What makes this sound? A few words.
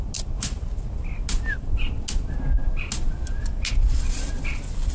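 clicks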